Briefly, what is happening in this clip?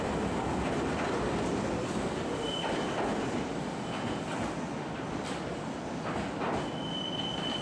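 Meitetsu 3300 series electric train pulling away and running past: the traction motors whine, with changing pitch as it speeds up, and the wheels click over the rail joints.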